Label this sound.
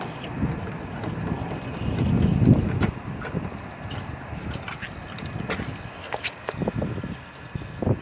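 wind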